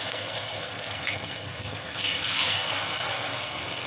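Gulgula (sweet wheat-flour batter) fritters sizzling as they fry in hot ghee in a kadai. The sizzle swells louder about two seconds in and then eases off, with a couple of faint clicks.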